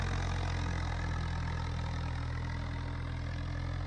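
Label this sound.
tractor engine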